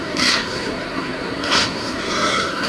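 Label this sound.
knife chopping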